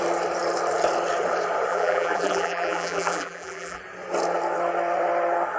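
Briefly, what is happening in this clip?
Electric mixer running in a bowl of egg, sugar and vanilla custard, its motor humming steadily as it beats air in to make it fluffy.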